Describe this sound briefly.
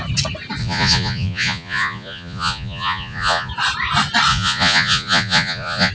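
Muscovy ducks foraging around a feed tray: a run of short chirps and clicks.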